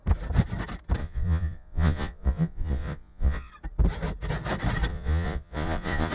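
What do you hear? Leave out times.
A long-handled garden tool scraping and dragging old coop litter and leaf debris across a wooden floor, with irregular scrapes and sharp knocks of the tool against the boards throughout.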